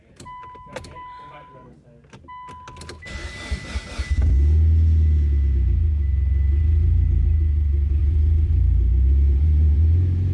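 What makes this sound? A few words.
car engine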